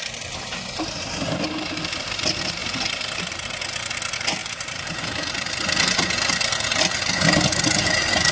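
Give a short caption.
Engines of worksite machinery running.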